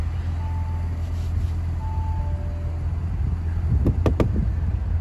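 A 2018 Audi S5 Coupe's engine idling with a steady low hum, while the car's two-note warning chime repeats several times with the driver's door open. A few sharp clicks and knocks come about four seconds in and again near the end.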